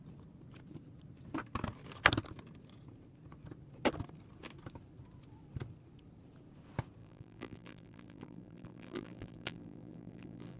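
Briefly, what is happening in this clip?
Scattered light clicks and taps of small laptop parts, screws and tools being handled and fitted into a laptop's plastic bottom case.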